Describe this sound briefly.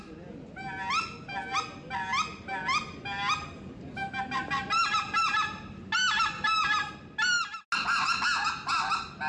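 Hand-blown goose call imitating wild geese: runs of short, loud, high-pitched honks in quick strings.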